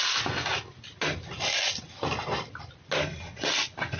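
Coconut being husked: sharp knocks and short rough tearing, scraping rushes as the fibrous husk is split and pulled away, the loudest knock about three seconds in.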